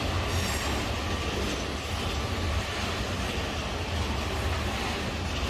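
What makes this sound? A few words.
freight train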